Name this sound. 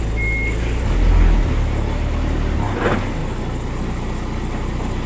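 engine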